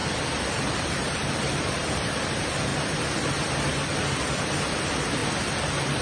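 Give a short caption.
Small waterfall pouring through a narrow rock gorge into a round plunge pool: a steady, unbroken rush of falling water.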